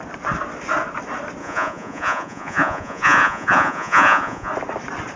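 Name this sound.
dog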